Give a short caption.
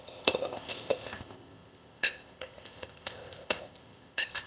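Frozen mango pieces and banana slices tipped from a glass bowl into a stainless-steel mixer-grinder jar: a string of sharp clinks and knocks as the bowl and spoon strike the steel jar and the pieces drop in.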